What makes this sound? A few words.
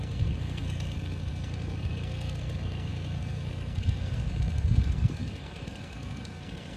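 chainsaw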